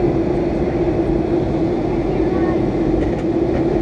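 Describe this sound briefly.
Steady cabin noise of a Boeing 757-200 in descent: engine and airflow roar with a constant low hum.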